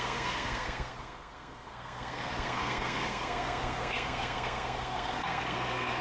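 A piece of metal dragged across gravel behind a tractor, scraping and grating continuously, with the tractor's engine hum underneath.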